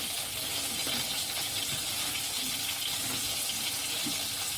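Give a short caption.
Food frying in a pan: a steady sizzle with a few faint spits.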